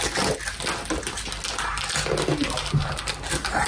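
Plastic sweet wrapper crinkling as it is handled and pulled open by hand: a run of small, irregular crackles.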